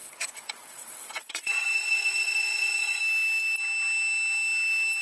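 Benchtop drill press fitted with a Forstner bit starting up about one and a half seconds in and then running with a steady high-pitched whine. Before that there are only a few faint scratches of a pencil marking MDF.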